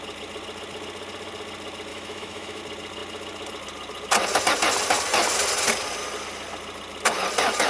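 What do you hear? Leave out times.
Peugeot 205's 1.4-litre single-point-injection engine being jump-started from cold after standing for months in deep frost.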